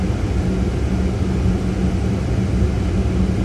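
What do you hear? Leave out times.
Steady low hum and road noise inside a Ford Fiesta's cabin as it idles in traffic, an even drone with no changes.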